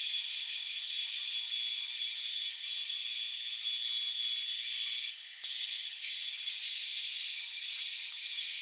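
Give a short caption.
A woodworking tool working wood.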